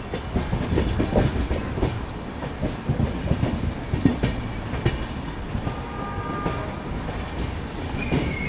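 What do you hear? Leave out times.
Passenger train coaches running round a curve, wheels knocking irregularly over rail joints and points.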